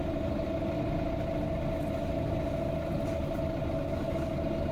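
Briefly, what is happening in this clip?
Mercedes-Benz Citaro G articulated bus's diesel engine idling, heard from inside the passenger cabin as a steady hum and low rumble.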